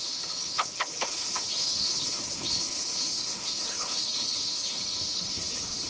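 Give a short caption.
A steady, high-pitched chorus of summer insects.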